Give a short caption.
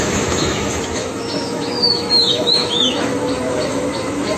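Birds chirping.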